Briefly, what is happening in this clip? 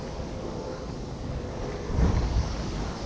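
Outdoor street ambience with a low rumble and a few irregular low thumps of wind buffeting the microphone.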